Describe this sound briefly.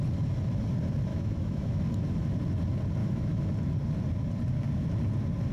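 Boeing 777-200ER's GE90 jet engines at takeoff thrust, heard from inside the cabin: a steady, loud, deep rumble with a faint steady whine, through the takeoff roll, liftoff and climb-out.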